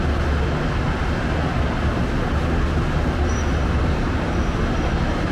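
Steady roar of city traffic heard from high above, with a deep rumble: motorbikes, cars and trucks moving on the road below a stalled elevated ring road.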